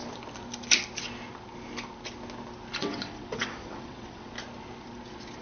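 Kitchen scissors snipping through a crappie's gills: a series of short, sharp snips, the loudest two right at the start and about half a second in, then a few lighter ones.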